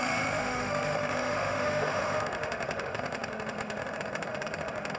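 Dune buggy's small engine running as the buggy drives along, louder for about the first two and a half seconds, then quieter and steadier.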